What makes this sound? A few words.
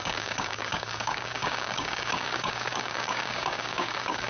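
wood chopping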